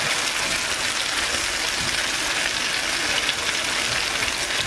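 Potato and egg omelette mixture frying in hot coconut oil in a frying pan: a steady crackling sizzle.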